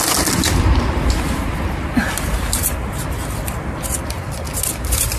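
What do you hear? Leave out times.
Gloved hand pulling grass and weeds out of damp garden soil: scattered short tearing and rustling sounds over a steady low rumble.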